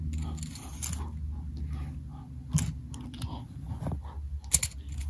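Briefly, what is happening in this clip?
Plastic toy crocodiles and a toy antelope being handled on a carpet: many small irregular clicks, taps and crunches of hard plastic against plastic, over a low steady hum.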